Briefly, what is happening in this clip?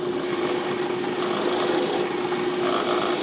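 Drill press running with a twist bit boring into a small carved wooden bird's head: a steady motor hum under the scrape of the bit cutting wood.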